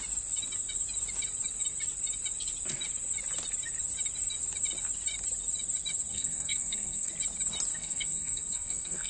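Steady high-pitched insect chorus, with a single sharp click near the end.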